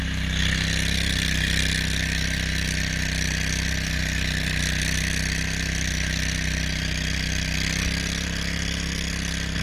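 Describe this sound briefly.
Argo off-road vehicle's engine running steadily under way.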